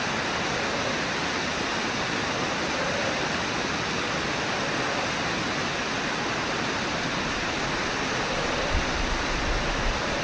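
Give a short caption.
Steady rush of the Brooks River flowing over its falls and riffles.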